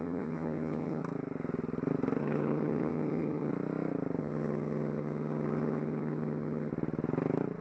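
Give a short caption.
Enduro dirt bike engine revving up and down as it rides a rough trail, with scattered knocks and rattles over the bumps.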